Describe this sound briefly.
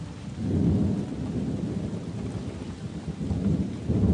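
Heavy rain with rolling thunder: a steady hiss of rain under repeated deep rumbles.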